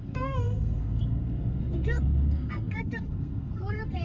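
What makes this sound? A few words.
car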